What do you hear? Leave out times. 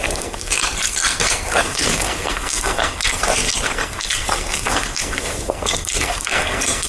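Crisp, deep-fried prawn fritters being bitten and chewed: many short, irregular crunches mixed with chewing.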